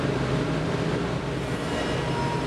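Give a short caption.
Workshop machinery running: a steady rushing noise with a low hum underneath, unchanging throughout.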